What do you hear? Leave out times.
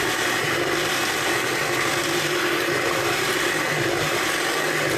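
Electric hand mixer running steadily, its beaters whirring through thin pumpkin pie filling in a stainless steel bowl.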